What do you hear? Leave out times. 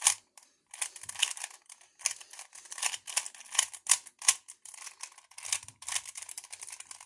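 A plastic 3x3 Rubik's cube being turned fast by hand: rapid, irregular clicking and clacking of the layers as they rotate.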